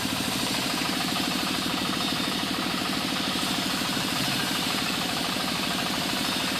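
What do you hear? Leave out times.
Sawmill's large circular rip saw running and cutting lengthwise through a long wooden board, a loud steady rasping with a fast even pulse.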